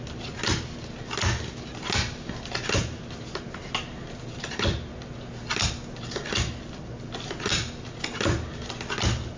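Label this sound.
trading cards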